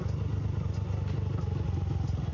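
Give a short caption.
Small single-cylinder motorcycle engine pulling slowly up a steep street in fourth gear with a passenger aboard, lugging under load with a steady low pulsing. Light clicks and rattles scattered through it.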